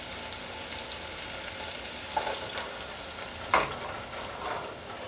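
Butter sizzling in a stainless steel saucepan, with a single sharp knock about four seconds in. The sizzle fades near the end as whipping cream is poured into the hot butter.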